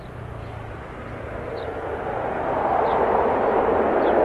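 Jet aircraft engine noise, a rushing sound that grows steadily louder as the aircraft comes in on its arrival.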